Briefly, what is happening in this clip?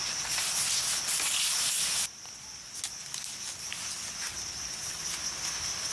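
Steady high-pitched insect drone of the forest.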